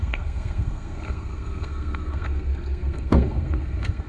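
A car door latch clicking open once, about three seconds in, as a Vauxhall Astra's driver's door is opened, over a steady low rumble.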